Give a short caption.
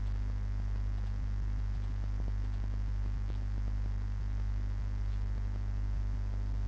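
Steady electrical mains hum with a stack of overtones and a faint hiss, picked up by the recording microphone, with a few faint clicks.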